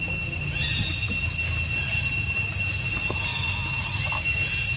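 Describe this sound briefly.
Steady high-pitched drone of insects, unbroken throughout, over a low rumble, with many short faint chirps scattered through it.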